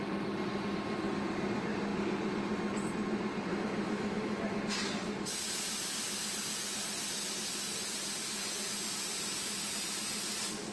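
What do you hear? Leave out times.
Alsthom diesel-electric locomotive idling with a steady low hum.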